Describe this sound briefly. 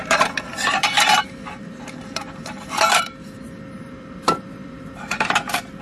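Small items being handled and set down on a wooden board: light knocks, clinks and rustling.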